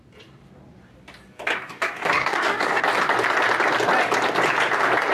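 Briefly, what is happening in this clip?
Audience applauding.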